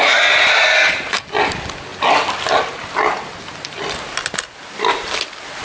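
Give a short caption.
Wild hog squealing.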